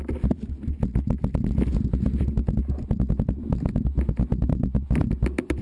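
Close handling noise from a kite bar's safety-release assembly being worked by hand on a table: rapid, irregular clicks, knocks and rubbing of the plastic release sleeve and lines, with heavy low thumps carried through the tabletop.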